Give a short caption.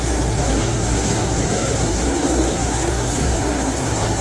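A pack of dirt late model race cars racing around a clay oval, their V8 engines running loud and continuous with no letup.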